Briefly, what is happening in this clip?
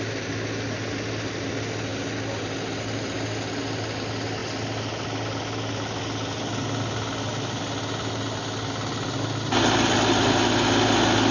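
Mahindra tractor's diesel engine running steadily under load, driving a PTO-shaft Crisafulli water pump.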